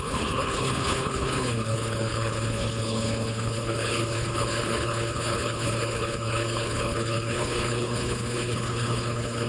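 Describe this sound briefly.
A model plane's motor and propeller, heard from a camera mounted on the plane.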